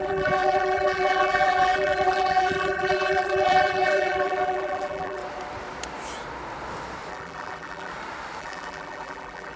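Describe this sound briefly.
A SEPTA Silverliner IV electric commuter train passes close, sounding its chord horn as it comes.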